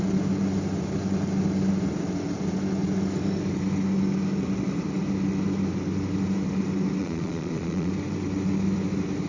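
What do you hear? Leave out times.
Outdoor condensing unit of a 20-horsepower split air conditioner running on its test run after a compressor replacement: a steady mechanical hum that swells and eases slowly.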